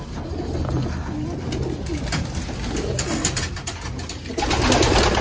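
Homing pigeons cooing, a low warbling that repeats through the loft. A brief rustling noise comes in about four seconds in.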